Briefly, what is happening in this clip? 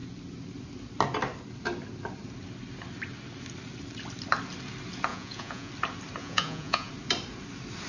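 A wooden spatula scrapes sauce out of a ceramic bowl into a steel wok of hot, liquid sauce, with about a dozen sharp knocks as the spatula and bowl hit each other and the wok rim.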